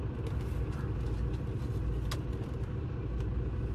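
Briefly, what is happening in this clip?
Heavy goods truck's diesel engine running steadily with a low drone.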